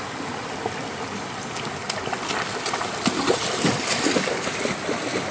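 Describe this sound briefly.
Shallow rocky stream running over stones, a steady rush and babble of water.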